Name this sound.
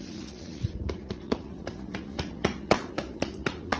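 dog claws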